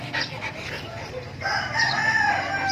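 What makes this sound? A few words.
rooster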